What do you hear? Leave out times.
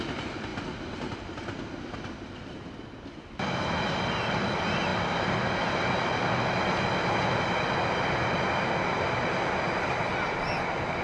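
London Underground train running along the track: a steady rumble of wheels on rail that slowly fades.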